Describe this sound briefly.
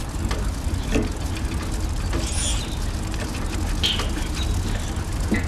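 Footfalls and husky paws patter on an asphalt road under a steady low rumble of wind and movement on the moving camera, with light irregular ticks throughout.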